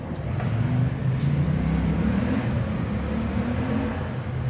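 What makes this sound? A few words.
vehicle engine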